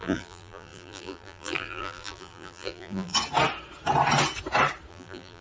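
Tableware at a meal: scattered light clicks and scrapes of utensils against dishes, with a sharper clack about three seconds in and a short rustling burst just after it.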